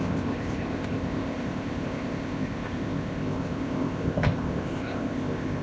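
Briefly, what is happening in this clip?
New York City subway J train running along an elevated track: a steady rumble under a held low hum.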